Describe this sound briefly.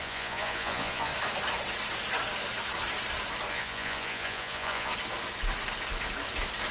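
Stovetop cooking: bell pepper and onion frying in a pan under raw ground beef, with a pot of eggs boiling on the next burner. A steady sizzling hiss with faint crackles.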